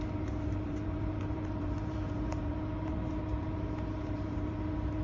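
Steady room hum with a few constant tones over a low rumble, and a few faint light ticks.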